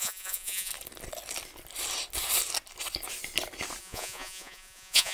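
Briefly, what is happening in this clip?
A person biting into and chewing crunchy fried food close to the microphone.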